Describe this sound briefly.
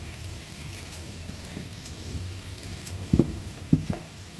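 Diced chocho (chayote) and carrots with thyme and herbs sizzling in oil in a frying pan: a steady hiss with scattered pops.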